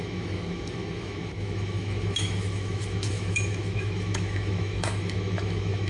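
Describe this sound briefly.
Small, irregular metallic clicks from a key safe's combination number wheels as they are rolled and probed with a thin metal tool to decode a forgotten code.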